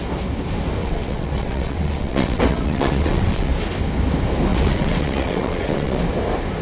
Ambiente Tren | Oil Train ambience
Ambiente desde la perspectiva interior. Se pueden escuchar voces de Argentina cuando el tren se detiene en la estación. Voices from Argentina can be heard as the train pulls into the station.
ambience, ambiente, tone, train, tren